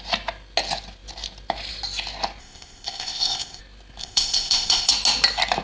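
A plastic spoon stirring dry powder in a stainless-steel mixer jar, scraping and clicking against the metal. In the last couple of seconds it becomes a quick run of sharp taps, about five a second.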